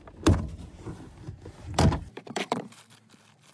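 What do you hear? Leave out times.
Screwdriver working a screw out of a car's plastic center-console side trim.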